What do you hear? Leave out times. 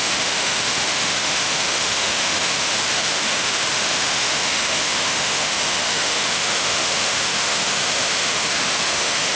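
A 22 m branched waterfall pouring over rock: a steady, even rush of falling water.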